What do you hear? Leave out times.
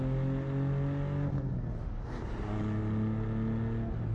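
Porsche 718 Cayman GT4's 4.0-litre naturally aspirated flat-six running hard through its exhaust, its pitch rising and falling again and again as the car accelerates and eases off, with a few brief breaks in the note.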